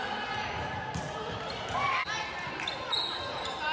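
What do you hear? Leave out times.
Indistinct calls and shouts of players and spectators during a volleyball rally, with several sharp hits of the volleyball.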